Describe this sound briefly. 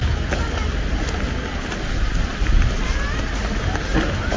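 Wind rumbling on the microphone, with passers-by talking.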